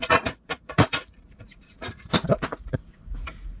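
Sheet-steel pieces clinking and clattering as they are handled and set down on a steel welding table: a quick run of sharp metallic hits in the first second, and a few more about two and a half seconds in.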